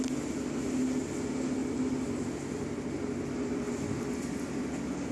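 Steady mechanical hum made of several held low tones, with a couple of light clicks near the start.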